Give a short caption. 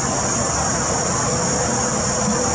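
A steady, high-pitched insect chorus, shrilling without a break over a low, even background noise, with a few faint clicks.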